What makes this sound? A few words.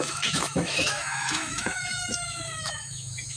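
rooster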